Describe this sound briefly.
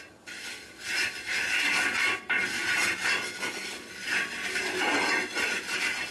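Steel spoon scraping and rubbing across the iron tawa as oil is spread on it, in uneven strokes with a few light clicks of metal on metal.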